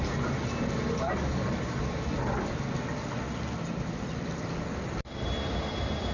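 Steady rushing and rumbling of heavy rain and fast-flowing floodwater, with a brief drop-out about five seconds in. After the drop-out a thin, high, steady whine sits over the noise.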